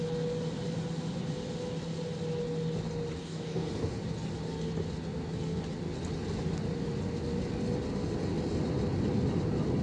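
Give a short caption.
Cabin noise of an Airbus A320-family jet landing: a steady engine drone with a low hum and a higher whine.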